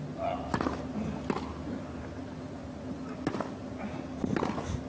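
Tennis ball on grass: a handful of single, sharp knocks, with two close together near the middle, over a quiet court.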